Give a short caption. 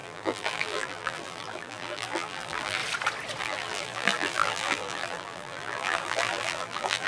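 A black Labrador wading and splashing through a shallow stream, water sloshing and slapping around its legs in irregular bursts.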